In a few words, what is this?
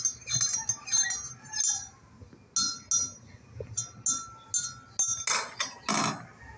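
spoon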